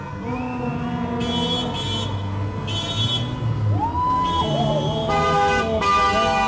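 Car horns honking in about five short blasts in celebration, over the running of passing cars; about three and a half seconds in, a higher horn note rises, holds and then wavers.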